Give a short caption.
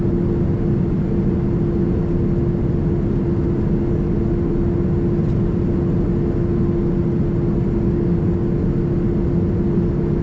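Steady cabin drone of a Boeing 787-9 Dreamliner heard from a window seat: engine and airflow noise, with a steady low hum running through it.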